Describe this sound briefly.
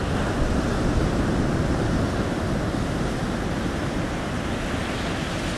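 Ocean surf.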